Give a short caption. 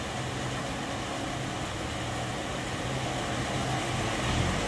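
Sawmill band saw running and cutting through a log, a steady mechanical din over a low motor hum.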